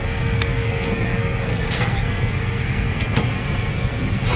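Heavy diesel engine, likely the truck crane's own, running at a steady idle with a low rumble and a faint steady tone. Over it come a few light clicks and two short, sharp bursts of noise, about two seconds in and near the end, as the cab door is handled.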